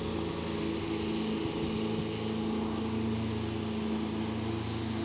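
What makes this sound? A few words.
engine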